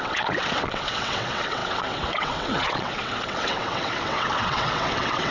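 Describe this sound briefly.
Havasu Falls pouring into its plunge pool, a loud steady rush and splash of water close to the microphone at water level.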